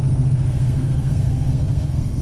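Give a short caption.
Steady low engine drone and road rumble of a moving bus.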